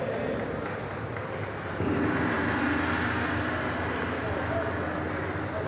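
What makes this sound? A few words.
gong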